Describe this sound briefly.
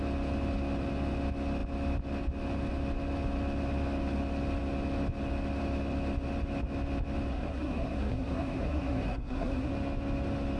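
Outboard motor running steadily, well below full throttle, pushing a small aluminum fishing boat across a lake: a constant engine drone with a deep rumble.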